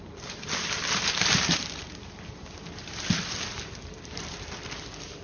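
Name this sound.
plastic wrapping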